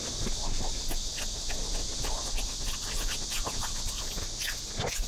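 Close-miked chewing and mouth sounds of a person eating soft layered cream cake: irregular wet clicks and smacks, with a couple of sharper clicks about four and a half seconds in, over a steady hiss.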